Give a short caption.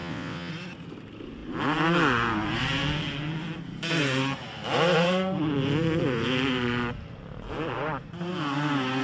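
Dirt bike engine revving up and down again and again.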